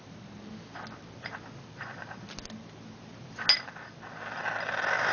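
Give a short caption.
A steel ball spinning round inside a glass bowl, driven by the rotating field of a pulse-driven toroidal coil: a steady whirring rattle with a high ringing note.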